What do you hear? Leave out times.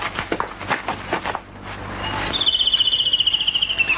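A bird trilling.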